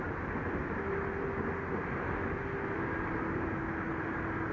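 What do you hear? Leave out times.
Steady wind rumble on the microphone mixed with small waves washing up a sandy beach, with a faint steady hum that comes and goes.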